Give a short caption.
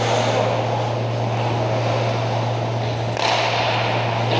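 Indoor ice hockey play: a steady low hum under the general noise of skates on ice.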